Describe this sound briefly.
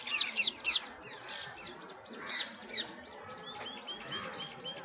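Small birds chirping and calling in short, sharp high notes.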